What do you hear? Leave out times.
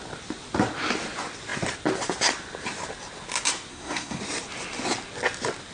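Hands handling and opening a cardboard product box: irregular soft scrapes, taps and rustles of cardboard.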